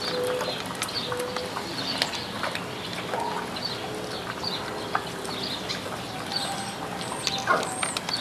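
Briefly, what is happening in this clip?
Red river hogs foraging in dry dirt and straw, with scattered clicks and crunches from rooting and hooves.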